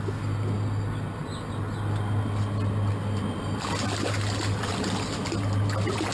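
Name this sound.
water splash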